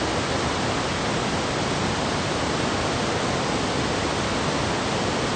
Nanshi River, 烏來區烏來里 - Sound of waterfall
Facing the waterfall, Traffic sound, Birds call
Zoom H2n MS+ XY
New Taipei City, Taiwan, 5 December 2016, ~09:00